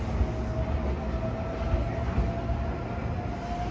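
Red Meitetsu electric train pulling away from the station: a low rumble of wheels on the track, with a thin motor whine rising slightly in pitch as it gains speed.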